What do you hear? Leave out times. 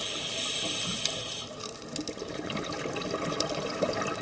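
Scuba diver breathing through a regulator underwater.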